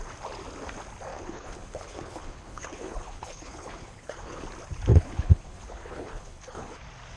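Shallow water lapping and sloshing close by, in an irregular ripple, with two short low thumps about five seconds in.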